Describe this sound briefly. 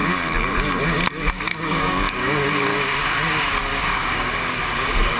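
Dirt bike engine revving up and falling back again and again as the bike accelerates and shifts around a motocross track.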